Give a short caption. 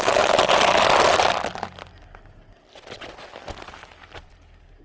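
A car tyre rolling slowly over brittle food items and crushing them, giving cracks and crunches over the low hum of the car's engine.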